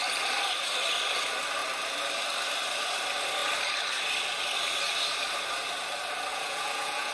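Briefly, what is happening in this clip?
Go-kart running hard around an indoor track, heard from on board: the motor's pitch rises and falls as it slows for corners and speeds up again, along with a steady rattle from the chassis.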